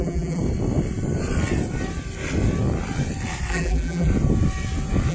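SAB Goblin Kraken 580 electric RC helicopter in flight: the whine of its rotor and electric motor rises and falls in pitch as it manoeuvres, under heavy wind noise on the microphone.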